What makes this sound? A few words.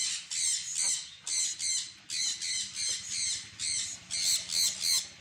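conure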